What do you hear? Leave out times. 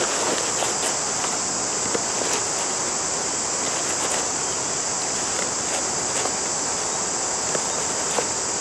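Steady high-pitched chorus of insects in summer woodland, with faint scattered clicks and scrapes of a knife working a green stick.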